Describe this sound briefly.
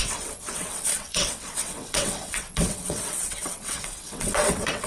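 A plastic rolling pin rolls out dough on a wooden board, with scattered light knocks and clicks of the pin against the board.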